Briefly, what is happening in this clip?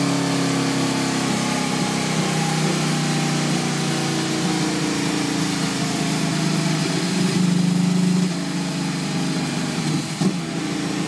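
Ducati Streetfighter 848's L-twin engine running hard on a rolling-road dyno through a Termignoni exhaust, its revs rising and falling. Several sharp cracks come with short drops in level as the throttle is snapped shut.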